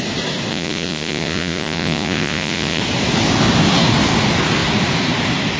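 Ocean surf washing onto a sandy beach, swelling as a wave breaks about halfway through, with wind rumbling on the microphone.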